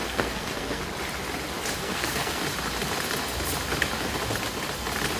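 Steady rain ambience: an even hiss with scattered light drips, over a low steady rumble.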